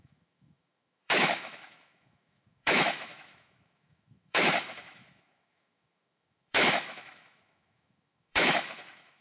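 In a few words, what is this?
rifle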